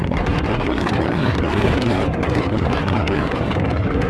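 Strong wind blowing on the phone's microphone, a steady low rush, over rough waves washing around and across a pier's decking.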